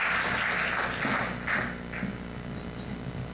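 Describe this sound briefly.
An audience applauding faintly.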